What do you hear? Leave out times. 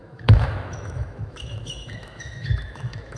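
Table tennis rally: the celluloid-type ball clicking off bats and table, with shoes squeaking on the sports floor and low footwork thuds.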